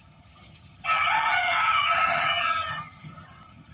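A rooster crowing once: a single loud call about two seconds long, starting about a second in.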